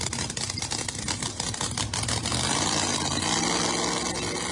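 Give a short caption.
Pat Musi-powered drag-race Mustang running loud and rough as it stages.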